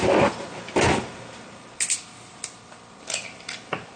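Hands handling small model-helicopter parts and tools: a sharp click about a second in, then scattered light ticks and taps.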